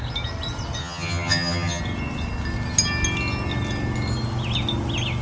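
Chimes ringing, struck again about one and a half seconds in and again about three seconds in, their high tones lingering between strikes.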